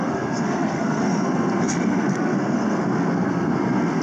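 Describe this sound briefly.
Surf of a rough, rising sea breaking against the rocks of a sea wall.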